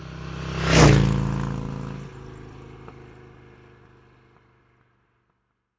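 A vehicle engine's low drone swelling into a loud whoosh about a second in, then fading away to silence.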